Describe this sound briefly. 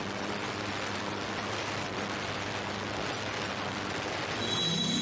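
DJI Phantom 4 quadcopter in flight, heard through the 360° camera mounted on it: a steady rush of propeller wash and wind noise over a faint low rotor hum.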